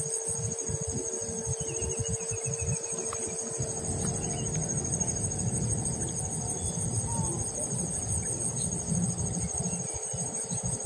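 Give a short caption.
Crickets chirping in a steady, high-pitched chorus with a fast pulse, with a faint steady hum underneath.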